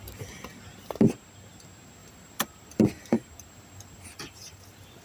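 A handful of sharp ticks and taps at irregular spacing, heard inside a vehicle cab.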